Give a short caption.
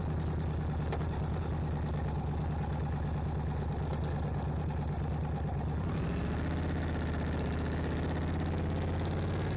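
Vehicle engine running steadily while driving.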